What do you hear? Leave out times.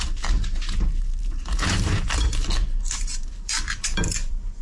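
Knife and fork carving a whole roast chicken on a china plate: irregular scrapes and clinks of the cutlery against the plate, with the meat tearing as it is pulled off the bone.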